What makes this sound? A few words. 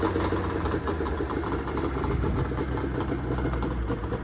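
snowmobile engine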